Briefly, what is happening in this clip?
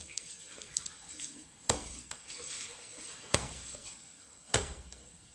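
Homemade slime being kneaded and squeezed in the hands.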